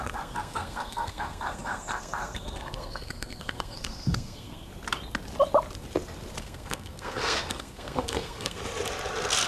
Recorded inside the chicken coop while the birds wander about pecking food and socialising. I used 2x Sennheiser MKH 8020s and a Mix Pre 6 II .
England, United Kingdom, 6 April, ~12:00